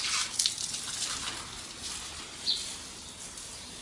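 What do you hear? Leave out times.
Water jetting from a garden hose and splashing onto plants and stone paving, a hissing spray that swells and fades in several long spells.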